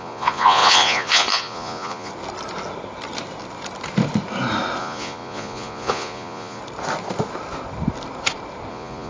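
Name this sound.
air rifle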